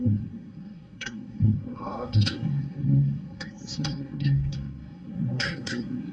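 Scattered faint clicks and soft rustles from a person signing in front of a webcam: hand, mouth and body sounds, with a small cluster of clicks in the middle and two near the end.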